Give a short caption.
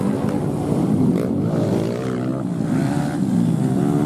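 Enduro dirt bike engines revving in bursts, their pitch rising and falling over and over as the riders work the throttle to clamber over a tyre obstacle.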